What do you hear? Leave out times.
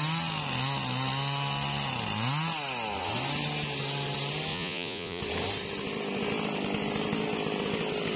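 Stihl MS 440 two-stroke chainsaw at high revs crosscutting a durian log, the engine note repeatedly sagging and climbing back as the chain bites into the wood and comes free.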